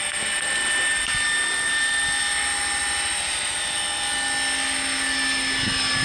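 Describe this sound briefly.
Electric ducted-fan RC model jet (a large Cutlass) flying overhead: the whine of its fan, with several tones sliding slowly down in pitch as it passes.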